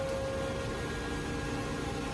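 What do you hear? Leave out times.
Powered-up 1982 Bullard 46" Dyn-Au-Tape vertical turret lathe running: a steady machine hum with several constant tones over a noise bed.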